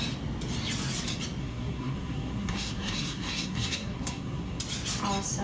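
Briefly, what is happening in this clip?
Wire whisk beating hot, thickened cream-pie filling in a metal saucepan, the wires clicking and scraping against the pot in quick runs, dissolving leaf gelatin into the filling.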